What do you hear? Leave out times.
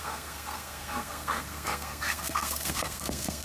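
A dog panting.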